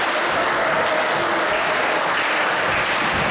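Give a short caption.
Spectators applauding steadily.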